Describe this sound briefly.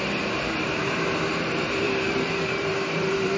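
Workhorse upright vacuum cleaner running steadily with a constant motor tone while it is pushed over carpet.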